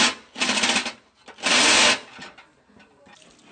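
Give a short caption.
Cordless drill running against a microwave's sheet-metal chassis in five short bursts.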